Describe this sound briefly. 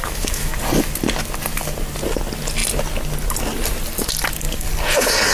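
Close-miked eating of a hot dog: a bite.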